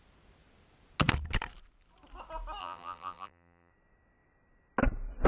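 Two or three sharp cracks about a second in, then a sudden loud blast about five seconds in: a pressurised plastic soda bottle of elephant-toothpaste foam, shot with a BB gun, bursting and spraying foam over the camera up close.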